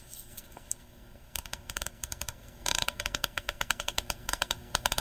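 Top (elevation) turret of a DiscoveryOpt HD Gen II 5-30x56 rifle scope turned by hand, clicking through its detents. The clicks are faint and begin about one and a half seconds in, then come in a quick, steady run from about three seconds in.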